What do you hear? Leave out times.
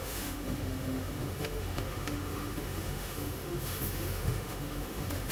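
A steady low hum throughout, with a few brief rustles and knocks as folded flatbread pieces are handled and set into a glass dish.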